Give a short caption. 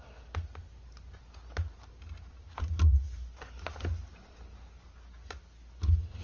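Irregular clicks, taps and dull bumps on a desk as a journal cover and paper template are handled and holes are punched in the spine for the signatures.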